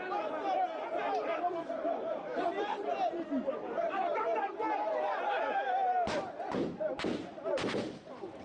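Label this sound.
gunshots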